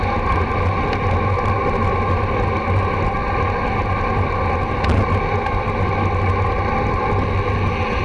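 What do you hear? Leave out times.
Steady wind noise buffeting the microphone, with tyre and road noise, from a bicycle descending a mountain road at about 40–55 km/h.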